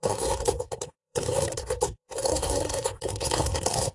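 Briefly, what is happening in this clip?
Typing on a computer keyboard.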